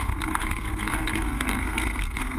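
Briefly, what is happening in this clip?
Mountain bike ridden along a dirt singletrack, heard from a camera mounted on the bike: a steady loud rumble of tyres and wind on the microphone, with frequent sharp clicks and rattles as the bike jolts over the trail.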